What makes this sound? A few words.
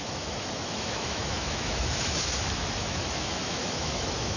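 surf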